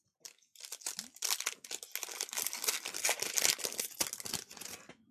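Foil wrapper of a Panini Donruss basketball card pack being torn open and crumpled by hand: a dense crinkling crackle that starts under half a second in and stops shortly before the end.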